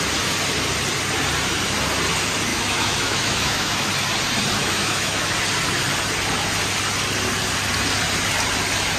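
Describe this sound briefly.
Hot spring water pouring steadily from a rock spout into an indoor stone bath: a constant splashing rush.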